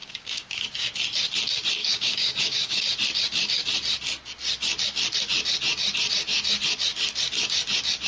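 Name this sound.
file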